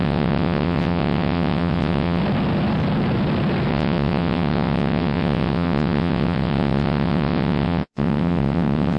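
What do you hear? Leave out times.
Steady drone of an AT-6 Texan's Pratt & Whitney R-1340 Wasp radial engine and propeller in cruise, heard from inside the cockpit together with airflow noise.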